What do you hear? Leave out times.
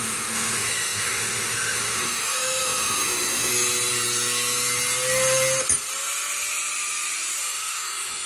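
Handheld power grinder cutting into the aluminium arms of a bicycle crank spider, the metal held in a vise.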